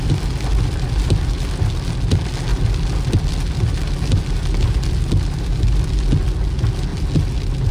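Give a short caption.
Heavy rain pouring onto a flooded street: a dense hiss with many sharp taps of drops and a deep rumble beneath.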